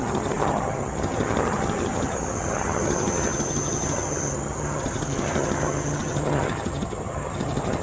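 Boeing 747-8F freighter's four GEnx-2B turbofan engines running at climb power, heard from the ground as a steady jet rumble that swells and eases gently every second or two. A steady high hiss runs alongside.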